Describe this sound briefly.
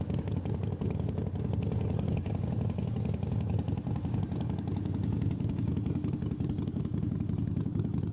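A 2010 Harley-Davidson Sportster 1200 Nightster's air-cooled 1200 cc V-twin idling steadily just after being started. It runs loud through its black slash-cut dual exhaust pipes.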